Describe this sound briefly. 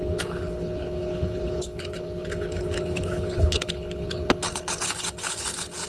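Long metal bar spoon clinking and scraping against a stainless steel pitcher as yuja syrup is stirred, many small irregular clicks, over a steady hum.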